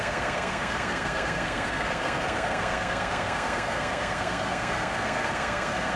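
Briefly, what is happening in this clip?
Bell UH-1-type two-bladed helicopter with a slung water bucket flying past, its rotor and turbine running steadily.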